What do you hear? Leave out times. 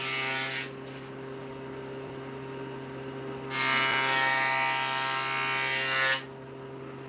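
Table saw running steadily with its motor hum.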